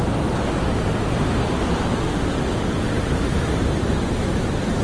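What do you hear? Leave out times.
Rough sea surf.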